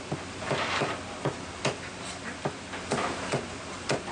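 Heavy Chinese meat cleaver chopping a roast bird through the bone onto a thick wooden chopping block: a run of sharp chops, roughly two a second and unevenly spaced.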